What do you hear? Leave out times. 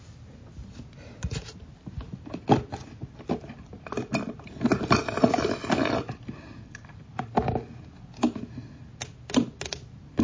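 Sipping and slurping through a straw from an empty plastic cup, in short irregular pulls, with scattered clicks and rustles from handling the cup.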